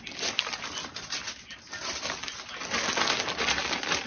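Crinkling and rustling of a thin clear plastic bag as a purse-insert organizer is pulled out of it, irregular and on and off.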